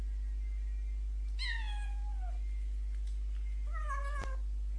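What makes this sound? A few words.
cat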